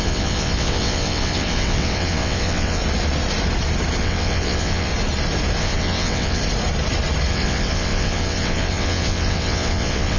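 Steady loud rumble of a vehicle driving, heard from inside the cabin: engine and road noise, heaviest in the low end.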